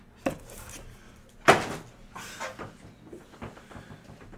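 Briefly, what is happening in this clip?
Handling noises: a series of short knocks and clunks with some rustling between them.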